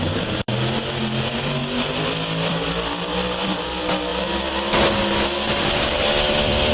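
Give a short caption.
Engine of a competition pulling vehicle running hard under load on the pull track.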